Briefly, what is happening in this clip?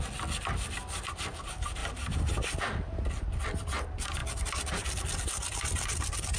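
Toothbrush bristles scrubbing a petrol-wet graphics card circuit board in rapid back-and-forth strokes.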